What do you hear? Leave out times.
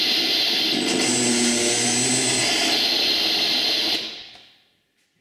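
Radio cassette player giving out a loud, harsh static-like noise with a low hum that comes and goes.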